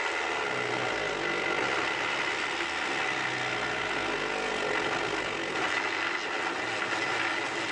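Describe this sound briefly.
Personal blender running with orange ping pong balls in its cup: the motor whines while the plastic balls rattle and crack against the jar and are broken apart by the blade. It runs in three long spells with sudden stops between them.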